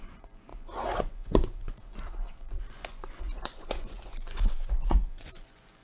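Plastic wrap on a sealed trading-card box being torn and crinkled, with scattered light clicks and taps as the cardboard box is handled.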